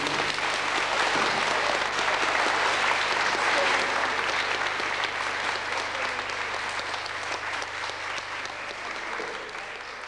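Audience and performers applauding, many hands clapping together, gradually dying away toward the end.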